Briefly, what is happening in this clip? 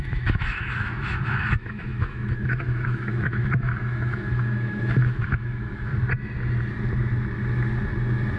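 Dive boat's engine running steadily at cruising speed, with wind and water rushing past the hull.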